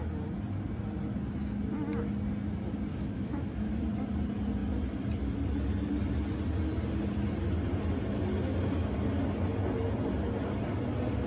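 MTR Island Line M-train running through a tunnel, heard from inside the carriage: a steady low rumble with a held hum, growing slowly louder.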